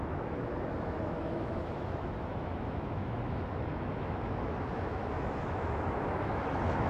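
City night ambience: a steady wash of distant traffic hum over the city, growing a little louder near the end.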